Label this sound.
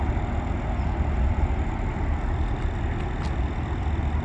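engine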